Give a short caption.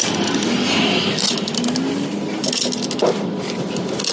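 Scattered light metallic clicks and taps of loose bolts being handled and started by hand into the cast intake plenum of a VQ35DE engine, over a faint steady background.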